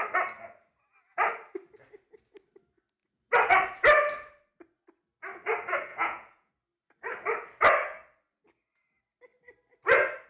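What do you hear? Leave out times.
Husky barking at a lighter in play, in about seven short bouts of a few barks each with pauses between.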